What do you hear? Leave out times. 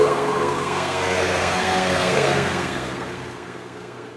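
A motor vehicle's engine running and passing.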